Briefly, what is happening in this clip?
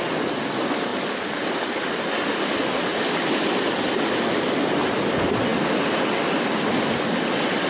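Sea surf breaking and washing around offshore rocks: a steady rushing wash of waves.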